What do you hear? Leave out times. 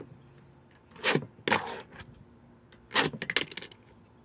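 Tech Deck fingerboard tricks on a hard tabletop.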